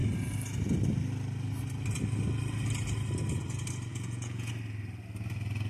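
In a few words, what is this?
ATV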